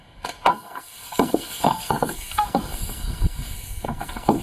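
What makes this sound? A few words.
dart impact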